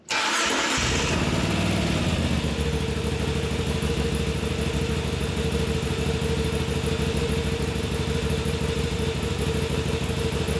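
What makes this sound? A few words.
motorcycle engine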